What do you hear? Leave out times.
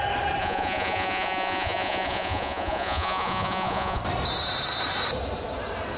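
Volleyball rally in a large indoor hall.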